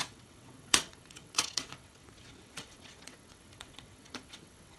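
Clear plastic multi-disc Blu-ray case being handled: sharp plastic snaps and clicks as it is opened and discs are pressed off their centre hubs. The loudest snaps come at the start and about a second in, followed by a quick cluster and then lighter ticks.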